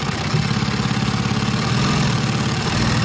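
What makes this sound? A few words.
sewing machine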